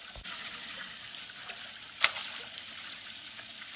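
Steady running water from a hot tub's spillover, with one sharp click a little past halfway. Water splashes near the end as a thrown golf ball is caught in the tub.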